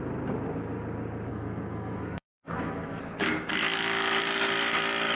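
Farm tractor engine running steadily. After a brief cut, a louder, hissy mechanical noise with a steady tone starts about three and a half seconds in and runs on.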